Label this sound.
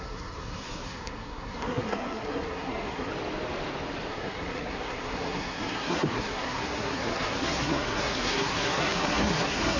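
rushing water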